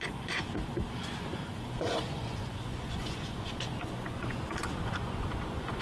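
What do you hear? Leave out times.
Irregular clicks and ticks of hands fitting and turning plastic caps onto the bolts that fix a sofa arm to the wooden base frame.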